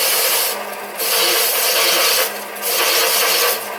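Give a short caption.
Mini lathe turning a cast iron cylinder cover, the tool scraping as it cuts the boss.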